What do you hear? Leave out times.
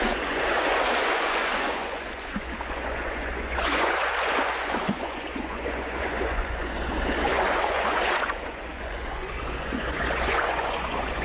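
Ocean surf.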